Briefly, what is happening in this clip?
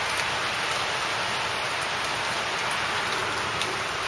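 Steady rain falling on pavement, with faint ticks of individual drops.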